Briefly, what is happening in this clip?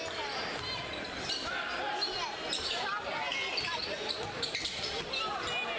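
Live gym sound of a basketball game: the ball dribbling on the hardwood floor, sneakers squeaking, and steady crowd chatter echoing in a large hall.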